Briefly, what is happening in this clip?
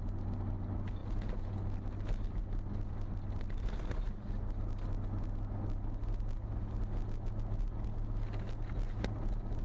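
A road vehicle's engine, exhaust and tyres at a steady cruising speed, heard from inside the cab: a loud, steady low drone.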